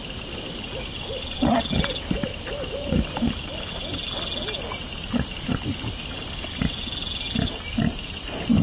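Wild boar piglets grunting and rooting: a run of short low grunts about one and a half to three and a half seconds in, scattered snuffles and knocks after, and a louder grunt near the end. Night insects chirp steadily throughout.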